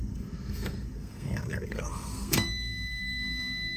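Fieldpiece SC680 clamp meter's continuity beep: a click about two and a half seconds in, then a steady high tone that keeps sounding once the test leads make good contact. It signals a low resistance across the new contactor's contacts, a sign the contacts are good.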